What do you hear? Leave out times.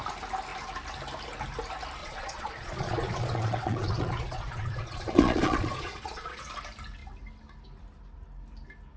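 Syphonic flush of a 1976 Armitage Shanks 'Unimyna' close-coupled toilet, fitted with a Turbo 88 replacement syphon, clearing a bowl full of toilet paper.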